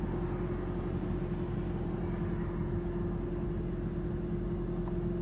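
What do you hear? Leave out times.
Turbo Dodge Aries wagon driving at a steady speed while towing a loaded trailer: a steady engine hum over road noise.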